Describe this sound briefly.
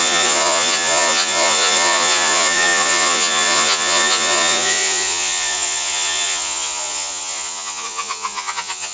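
Handheld electric buffer running at full speed against an aluminum truck wheel during the first buffing pass, a steady high whine.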